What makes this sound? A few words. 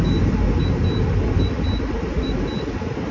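air conditioner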